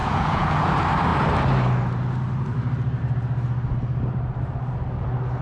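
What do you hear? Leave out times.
A car approaching and passing close by.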